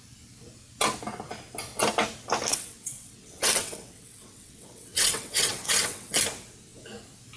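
Toro lawnmower's plastic recoil starter housing being seated on the engine and its screws driven in with a hand screwdriver: short bursts of scraping and clicking, with a run of four quick strokes near the end.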